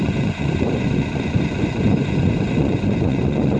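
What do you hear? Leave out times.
Radio-controlled model dump truck running with a steady engine-like idle hum.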